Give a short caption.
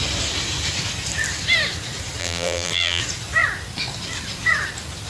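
Flock of sandgrouse calling in flight.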